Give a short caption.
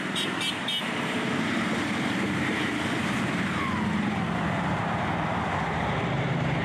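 Touring motorcycles and highway traffic passing below, with a steady engine rumble and tyre noise.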